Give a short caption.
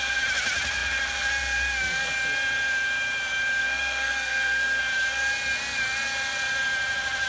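Electric disc sander running steadily with a high whine as its sanding disc grinds down a blue-tinted coat on a fiberglass boat floor.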